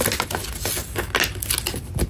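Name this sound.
paper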